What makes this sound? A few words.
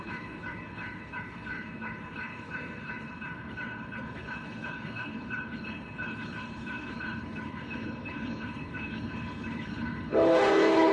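train horn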